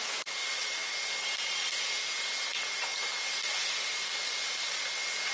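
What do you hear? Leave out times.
Moong dal balls deep-frying in hot oil in a cast-iron kadai: a steady sizzling hiss with a few faint ticks.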